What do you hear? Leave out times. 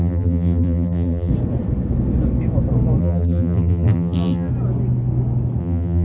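Steady low hum of a tour boat's engine, heard from inside the enclosed passenger cabin while the boat is under way, with a faint wash of water and small clicks and knocks.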